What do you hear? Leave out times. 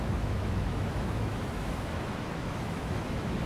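Turbulent muddy whitewater crashing and churning, giving a loud, steady rush of water noise with no break.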